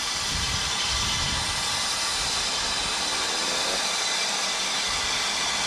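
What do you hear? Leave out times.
Narrow-gauge steam locomotive approaching, a steady hiss that grows steadily louder as it draws near.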